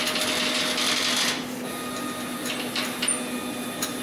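Stepper motors of a CNC plasma table buzzing as they jog the gantry along the Y-axis, stopping about one and a half seconds in, followed by a couple of light clicks over a steady low hum.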